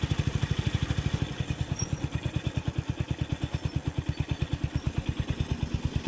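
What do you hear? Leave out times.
Motorbike engine running while the bike is ridden, close to the microphone, a fast even pulse heavy in the low end.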